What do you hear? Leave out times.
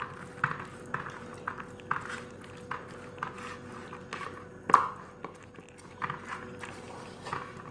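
A hand rubbing wet spice marinade into raw chicken pieces in a steel bowl: irregular small squelches and slaps.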